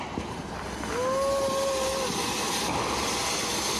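Anar (flower-pot firework fountain) hissing steadily as it sprays sparks; the hiss swells about a second in. A brief whistling tone of about a second sounds over it early on the swell.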